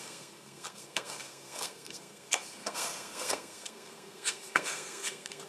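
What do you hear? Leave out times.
A small plastic spatula scraping and pressing a wood-glue-and-sawdust filler into screw holes on a wooden board: irregular rubbing strokes with frequent sharp clicks and taps.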